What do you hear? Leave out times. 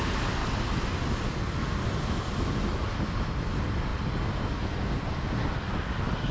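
Sodi RT8 racing kart's engine running flat out on track, over a heavy low rumble. Its pitch rises and falls again and again as the speed changes.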